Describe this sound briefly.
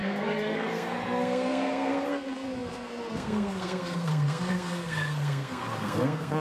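Peugeot 208 rally car engine at full throttle.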